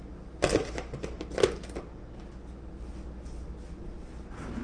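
Sliced cucumbers being handled and dropped into a bowl: two light knocks about a second apart with small clicks, then a soft rustle around four seconds in.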